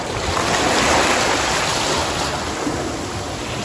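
Sea surf washing against a rocky shore: a steady rushing wash that swells about a second in and then settles.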